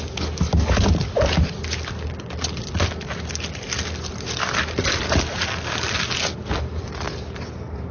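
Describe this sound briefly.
Paper and card handling: a hardcover photobook's pages being turned and photo sheets and photocards shuffled.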